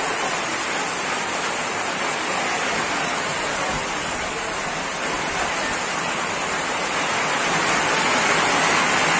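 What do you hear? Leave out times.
Heavy rain pouring down onto corrugated metal roofs and wet ground in strong wind.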